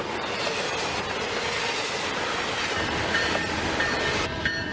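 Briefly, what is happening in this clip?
Diesel-hauled freight train passing close at speed.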